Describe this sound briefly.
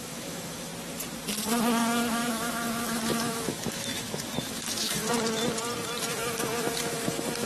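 A honeybee's faint wing buzz, working a crocus flower and flying about. It comes in several bouts that swell and fade.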